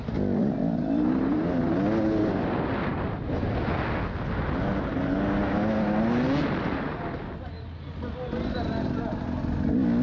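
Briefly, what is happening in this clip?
Enduro dirt bike's engine heard from the rider's helmet, revving hard and falling off over and over as it is ridden through a muddy race track, the pitch sweeping up and down repeatedly.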